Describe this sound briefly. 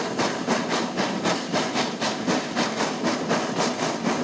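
Peckett 0-6-0 industrial steam locomotive working hard, with an even, rapid beat of exhaust chuffs over a steady hiss of steam.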